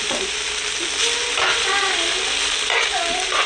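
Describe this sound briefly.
Food sizzling in hot fat on an electric griddle at its highest setting: a steady frying hiss.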